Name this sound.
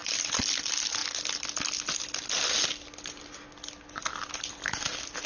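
snack wrapper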